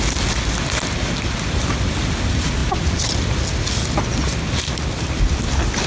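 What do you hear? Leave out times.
Brown laying hens making a few faint clucks, with scattered light rustles and clicks as they shift about, over a low steady rumble.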